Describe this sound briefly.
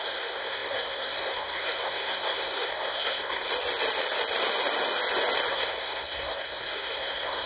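FM radio static from a TEF6686 receiver: steady hiss of a weak or empty channel during a band scan.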